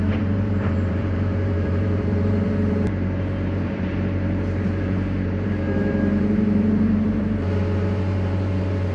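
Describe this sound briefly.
Diesel engine of a Liebherr 914 excavator running steadily, heard from inside its cab, with the hydraulics working the block clamp.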